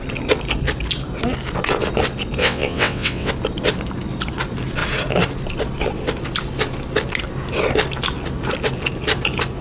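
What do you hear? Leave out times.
Close-miked eating: a person chewing and biting food.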